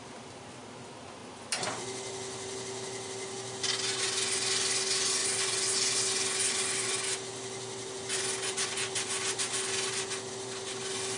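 A large drum sander's motor starts about two seconds in and hums steadily. From about four seconds in, a wooden intarsia piece is pressed against the sanding drum with a loud rasping hiss, rough-shaping the wood; it pauses briefly past halfway, then comes back in uneven strokes.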